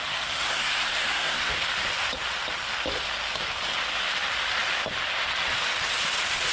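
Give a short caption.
Leafy greens sizzling as they are stir-fried in a steel wok, a steady frying hiss with a few sharp clinks of a metal spatula against the wok.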